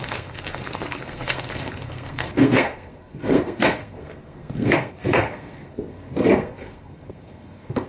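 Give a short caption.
Kitchen handling sounds.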